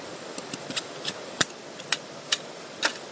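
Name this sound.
machete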